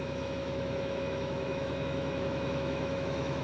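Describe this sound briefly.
2TE10M diesel locomotive's 10D100 two-stroke opposed-piston diesel engines running under power. The steady low drone carries a whine on top, and it grows steadily louder as the locomotive approaches.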